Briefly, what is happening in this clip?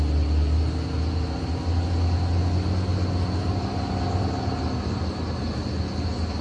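Diesel engines of heavily loaded tipper trucks labouring up a steep hairpin grade.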